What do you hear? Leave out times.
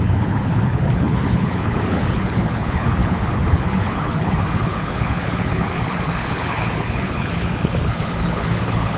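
Street traffic passing close by.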